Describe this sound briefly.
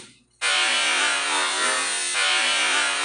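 Tamiya Mini 4WD car running laps on a plastic track, its small electric motor and gears buzzing steadily along with the rattle of the car on the track.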